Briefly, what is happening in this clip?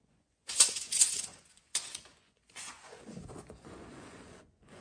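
Hand work on a carpet runner and wooden stairs.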